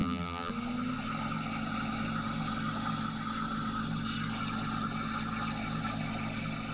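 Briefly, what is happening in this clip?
CNC plasma cutter cutting 5/16-inch steel plate: a steady hiss from the plasma arc with a motor whine from the machine's drive.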